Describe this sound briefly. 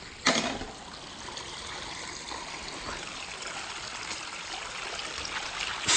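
Floodwater swirling and pouring down into a storm-water drain pit: a steady rushing of water, the sign that the blocked drain has been cleared and is flowing again.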